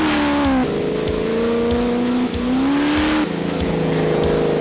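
A desert racing buggy's 6.2-litre LS3 V8 revving hard. Its pitch rises and falls, and it jumps abruptly to a new pitch every second or two.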